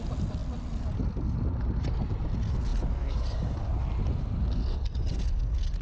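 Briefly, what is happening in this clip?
Wind buffeting the microphone of a camera on a moving road bike: a steady, dense low rumble.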